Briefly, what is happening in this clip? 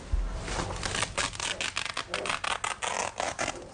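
Woven plastic sacking and cardboard being torn, pulled and scraped as a bale of bedding is unpacked, with many sharp crackles and rips.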